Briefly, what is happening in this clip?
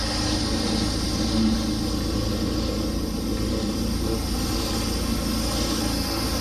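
An engine running steadily at one constant speed, with no change in pitch.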